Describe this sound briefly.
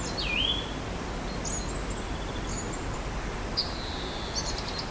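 Small songbirds chirping and singing in short, high notes over a steady low background hum of the outdoors.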